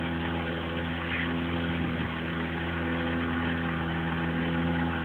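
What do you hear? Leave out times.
Boat engine running steadily.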